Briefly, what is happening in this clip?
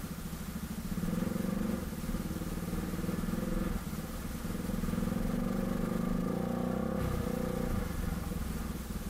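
Bajaj Pulsar RS200's single-cylinder engine running at low speed over a rocky water crossing and rough track.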